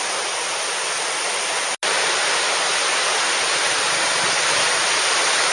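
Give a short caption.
Ocean surf: a steady rushing wash of small waves breaking near the shore.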